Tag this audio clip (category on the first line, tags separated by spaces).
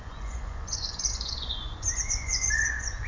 Soundscapes > Nature
meadow raspberry-pi nature natural-soundscape